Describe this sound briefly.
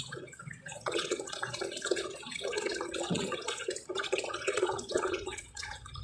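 Water pouring from a spillway into a koi pond, a steady splashing and trickling.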